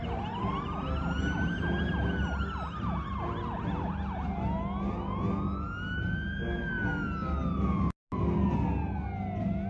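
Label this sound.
siren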